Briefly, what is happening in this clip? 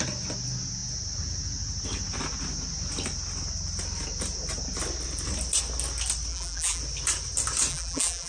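Crisp cracks and crunches of puri shells being broken and eaten.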